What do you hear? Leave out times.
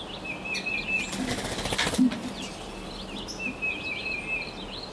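Wild birds calling in a pasture.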